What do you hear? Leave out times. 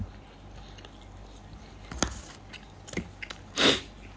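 Close-up chewing and crunching of crispy pork belly (moo krob), the crackling skin giving irregular sharp crunches as it is bitten and chewed.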